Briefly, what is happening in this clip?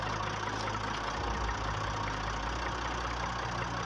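A tractor engine runs steadily as the tractor drives along.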